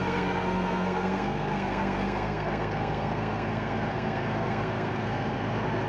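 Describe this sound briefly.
Mahindra 415 DI XP Plus tractor's diesel engine running steadily under load as the stuck tractor strains to pull a loaded trailer out of mud, its rear wheels churning the soil.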